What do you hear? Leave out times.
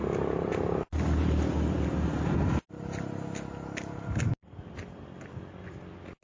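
Roadside traffic on a highway: motorcycles and other vehicles running and passing, their engine hum rising and falling.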